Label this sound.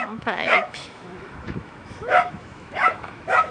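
dog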